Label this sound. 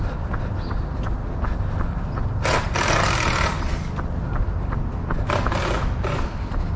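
footsteps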